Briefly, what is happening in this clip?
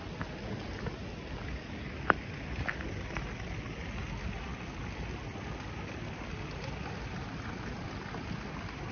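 A stream rushing steadily.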